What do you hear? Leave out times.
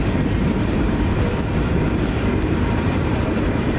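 Freight train of container cars rolling past on street-level track, a steady rumble and rattle of wheels and cars with faint clickety-clack.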